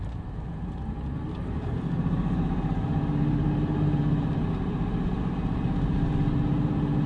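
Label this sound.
bus engine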